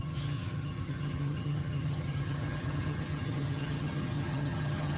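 BNSF GE ES44C4 diesel locomotives leading an intermodal freight train as it approaches, their engines running with a steady low drone that grows gradually louder as the train nears.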